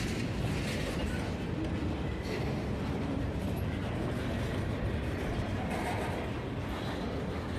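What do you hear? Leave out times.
Freight cars of a passing freight train rolling by: a steady loud rumble of wheels on rail, with the repeated clack of wheels over rail joints.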